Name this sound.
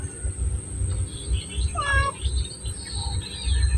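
animal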